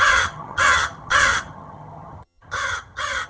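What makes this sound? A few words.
crow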